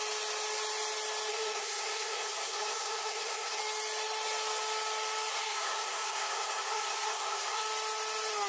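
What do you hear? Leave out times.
Electric hand mixer whipping egg whites toward a stiff foam in a stainless steel pot. A few light taps and knocks come first.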